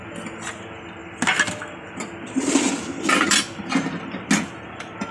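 Stainless steel plates, a bowl and serving spoons handled while food is served: scattered clinks and knocks of dishware, with a short scrape about halfway through.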